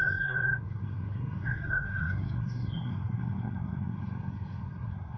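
Two clear whistled notes, the first held steady for about a second, the second shorter, wavering and dropping slightly about one and a half seconds in. A bird gives a short, high, down-slurred call about every three seconds over a steady low rumble.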